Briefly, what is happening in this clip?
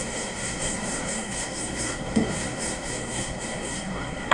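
Wooden rolling pin rolling paratha dough on a flour-dusted stone countertop, a soft steady rubbing.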